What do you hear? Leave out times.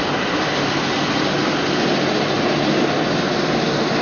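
KONE inclined elevator cabin running along its inclined track, a steady mechanical running noise with a faint hum.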